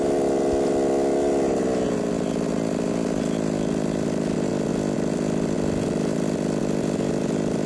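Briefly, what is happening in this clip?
Small engine idling steadily.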